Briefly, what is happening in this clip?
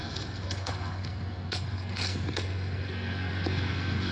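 A hand blade chopping into a wild date palm's trunk, cutting away the old leaf bases to clear the tree for toddy tapping.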